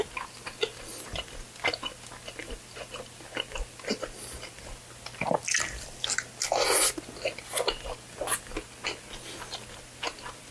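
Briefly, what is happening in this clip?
Close-miked chewing and wet mouth smacks of a man eating pork belly adobo and rice with his hands, in uneven clicks and squelches.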